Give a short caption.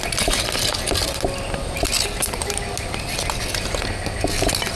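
Lumps of charcoal clinking and knocking against each other as they are stacked by hand onto a small wood fire: many sharp, irregular clicks.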